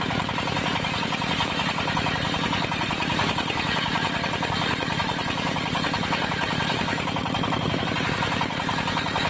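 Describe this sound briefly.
Diesel engine driving a large circular sawmill blade, running steadily as the blade rips teak timber.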